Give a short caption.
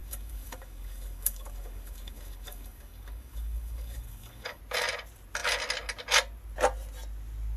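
Scratchy clicks and scrapes of a small rusty nut being turned off a threaded stud by gloved fingers, metal grating on corroded threads.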